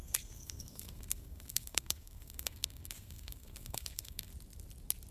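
Wood fire burning in a fireplace: logs crackling with irregular sharp pops over a low, steady rumble of flame. A faint high whistle sounds for about a second near the start.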